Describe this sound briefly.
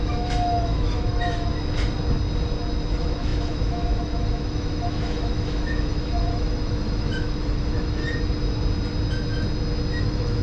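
Palm Jumeirah monorail running, heard from inside the car: a steady low rumble under constant whining tones, with a few faint clicks.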